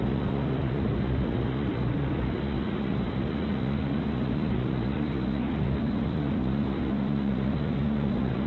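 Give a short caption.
Syma X5C-1 quadcopter's four small brushed motors and propellers buzzing loudly in flight, picked up by its own onboard camera's microphone; the pitch wavers as the throttle changes.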